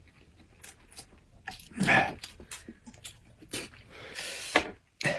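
Close-miked eating sounds of noodles eaten with chopsticks: scattered small clicks and mouth noises, with short breathy sounds. The longest breathy sound, about three and a half seconds in, comes as the hot noodles are blown on.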